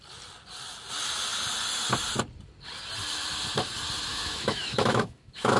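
Power drill driving a screw into wood: it runs for about a second, pauses briefly, runs again for about two seconds with a few sharp clicks, then gives two short, louder bursts near the end as the screw is driven home.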